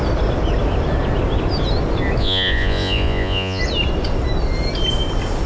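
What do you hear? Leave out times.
Rainforest ambience.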